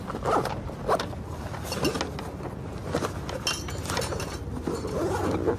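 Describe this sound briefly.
Fabric gear pouches being handled and fitted onto a metal grid panel in a vehicle's window: a run of short scrapes, rustles and clicks.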